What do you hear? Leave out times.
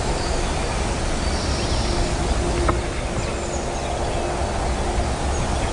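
Wind rushing over a treetop nest-camera microphone: a loud, steady rush with a heavy low rumble. A few faint high chirps come through now and then.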